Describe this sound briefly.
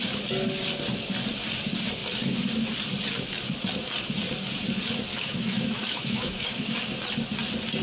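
Sliced onions frying in hot oil in a large aluminium pot, sizzling steadily, while a metal ladle stirs them and scrapes against the pot in frequent short strokes.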